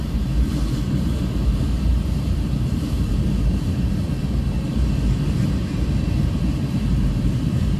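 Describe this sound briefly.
Freight train cars (tank cars and gondolas) rolling steadily past a grade crossing: a continuous low rumble of wheels on the rails.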